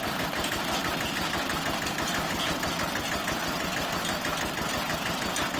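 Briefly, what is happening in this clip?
Single-cylinder diesel engine of a borewell drilling rig running steadily with a rapid, even pulsing beat, belt-driving the rig's mud pump and drill.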